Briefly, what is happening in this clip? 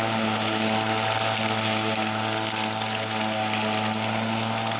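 Homemade remote-control robotic lawnmower running, its electric mower motor spinning the blade as it drives over the grass.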